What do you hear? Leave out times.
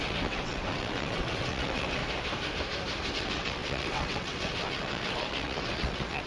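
Narrow-gauge train heard from aboard, with the steady rumble and clatter of its wheels on the rails.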